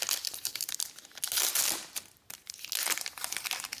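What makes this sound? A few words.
booster pack wrapper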